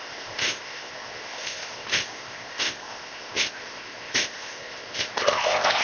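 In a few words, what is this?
stream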